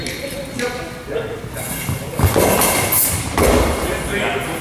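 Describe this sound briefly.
Goalball game sounds: the bell-filled goalball jingling as it is thrown and rolls across the hardwood court, with thuds of the ball striking the floor and players dropping to block.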